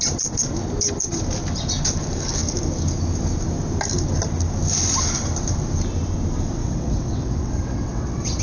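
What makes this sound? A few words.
bird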